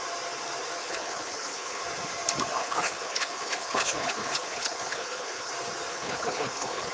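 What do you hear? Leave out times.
An engine runs steadily underneath.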